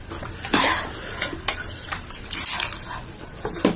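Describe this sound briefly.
Small metal spoons clinking and scraping on ceramic plates in irregular sharp clicks.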